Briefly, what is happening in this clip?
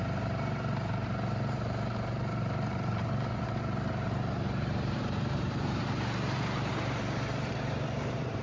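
Hoosier Hurricane's wooden roller coaster train running along its track.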